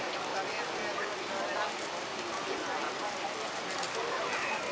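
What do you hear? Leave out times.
Many overlapping voices chattering and calling out, with no single clear talker, over a steady rush of water noise from a pack of swimmers splashing.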